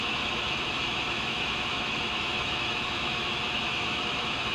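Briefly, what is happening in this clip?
Tool and cutter grinder running steadily, its wheel grinding a carbide boring tool.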